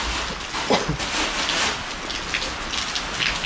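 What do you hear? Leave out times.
Steady rain falling.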